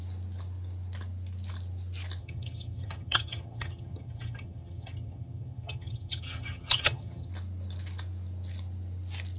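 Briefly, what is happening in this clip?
Close-miked eating sounds: chewing and biting on salmon and Brussels sprouts, broken by scattered sharp clicks and short bursts, over a steady low hum.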